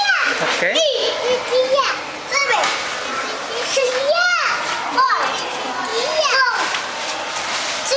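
A young child's high-pitched voice calling out in short rising-and-falling phrases, roughly one a second, with other children's voices around it.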